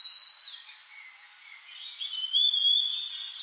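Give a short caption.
Songbirds singing.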